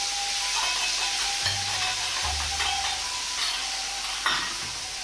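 Sauce of soy sauce, oyster sauce, sake and sugar poured into a hot wok of stir-fried minced pork, green pepper and onion, sizzling hard as it hits the pan, with a single knock near the end.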